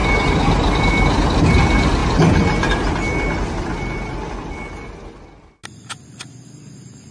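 Concrete mixer truck's diesel engine running with its reversing alarm beeping steadily, about one and a half beeps a second. A sharp knock comes about two seconds in, and the sound fades and cuts off about five seconds in.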